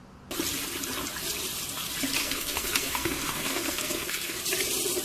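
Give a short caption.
Soapy hands rubbing together over a washbasin with faint wet squishes.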